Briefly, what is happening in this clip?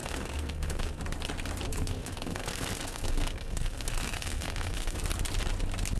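Loud rain pelting a car's roof and windshield, heard from inside the car, a dense crackle of drop strikes.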